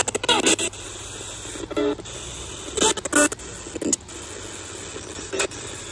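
Portable AM/FM/shortwave radio used as a spirit box: a steady hiss of static from its speaker, broken several times by short, chopped fragments of broadcast voices as it sweeps across stations.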